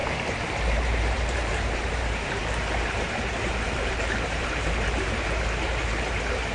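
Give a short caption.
Shallow river flowing over pebbles and riffles: a steady, soft rush of running water.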